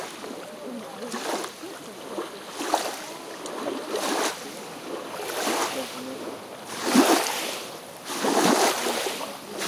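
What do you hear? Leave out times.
Small waves lapping on a pebbly lake shore.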